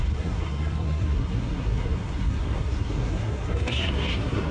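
Steady low wind rumble on the microphone over open water, with a brief crackling burst about three and a half seconds in.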